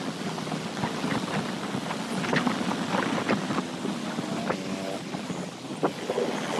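Traffic noise and wind on the microphone during a motorbike ride, with several sharp knocks and a short pitched tone about four and a half seconds in.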